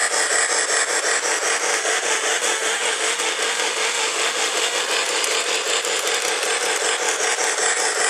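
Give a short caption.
Model steam locomotive and its passenger cars running along the track: a steady whirring rumble of motor and wheels with a fast, even rattle.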